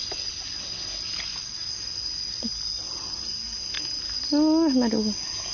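Insects in the vegetation keep up a steady, high-pitched drone on one unbroken tone. A few faint rustles and clicks sound under it.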